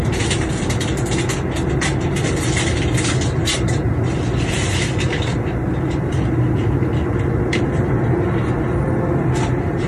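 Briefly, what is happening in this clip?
Steady low rumble of distant city traffic, with scattered faint ticks and rustles; no dog barking is heard.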